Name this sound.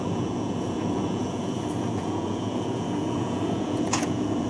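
machine hum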